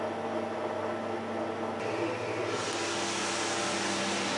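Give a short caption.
Roland large-format print-and-cut printer cutting out a vinyl sticker.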